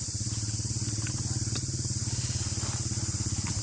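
An engine running steadily, its low, fast, even pulsing under a steady high hiss, with a faint click or two.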